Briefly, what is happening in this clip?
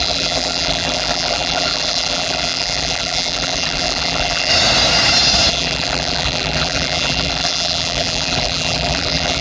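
CSX double-stack intermodal freight cars rolling past at steady speed: a continuous rumble of wheels on rail, with steady high ringing tones over it.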